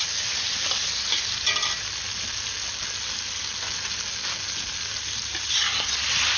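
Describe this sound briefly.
Noodles, duck breast and vegetables sizzling hard in a hot cast-iron wok while being stir-fried, tossed with a long-handled metal skimmer that now and then scrapes and clicks against the pan.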